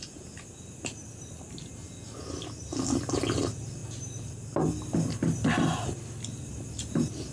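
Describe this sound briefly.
Someone eating curry and rice by hand: fingers scraping and picking rice off a plate, with chewing and mouth sounds and scattered light clicks of fingers on the plate.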